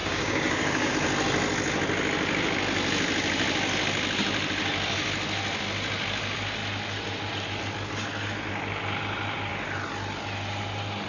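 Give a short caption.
Old Mahindra tractor's diesel engine running steadily under load as it hauls a loaded sugar cane trailer.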